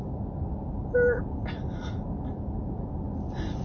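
A woman gives one short hummed "mm" about a second in, over a steady low rumble inside a car's cabin, with a few faint small clicks after it.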